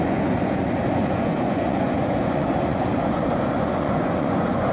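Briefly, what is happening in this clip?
Creek running high and full: a steady rush of water.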